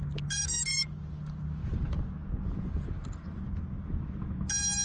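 Car engines idling with a steady low rumble. Two short, bright, high-pitched tone bursts come through, one about half a second in and one near the end.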